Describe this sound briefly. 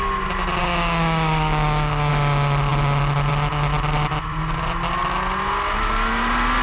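Sport motorcycle engine heard from onboard at track speed, its pitch falling and rising several times with throttle and gear changes through the corners.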